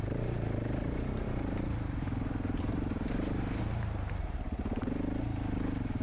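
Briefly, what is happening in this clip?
Adventure motorcycle's engine running under load on a rough trail, its pitch rising and falling with the throttle.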